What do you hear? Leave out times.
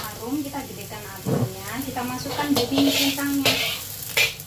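A metal spatula scrapes and taps against an iron wok while sliced garlic and shallots sizzle in oil.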